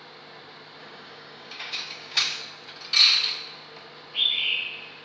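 A metal ladle stirring chicken hotpot in a pot, with a few sharp clinks and scrapes between about one and a half and three and a half seconds in and a brief scraping sound near the end. The steady hum of an induction cooktop runs underneath.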